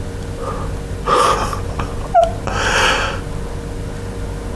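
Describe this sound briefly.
A man's faint breathy exhales in a quiet room.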